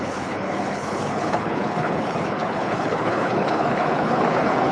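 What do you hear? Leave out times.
Road noise inside a moving car: tyres and engine running as the car picks up speed, growing steadily louder.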